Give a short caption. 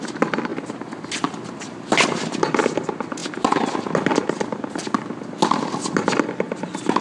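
A frontón rally: sharp smacks of the ball struck by rackets and rebounding off the wall, many hits at uneven intervals.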